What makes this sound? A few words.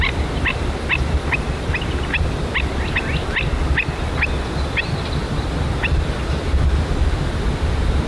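animal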